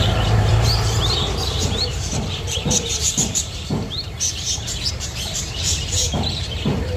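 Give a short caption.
Small cage finches chirping and calling in many short, quick notes.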